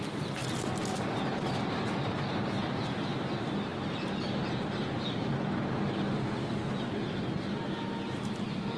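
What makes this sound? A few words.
outdoor ambience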